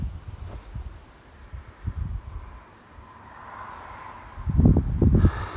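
Wind buffeting a phone microphone outdoors: irregular low rumbling gusts, quieter in the middle and strongest about five seconds in.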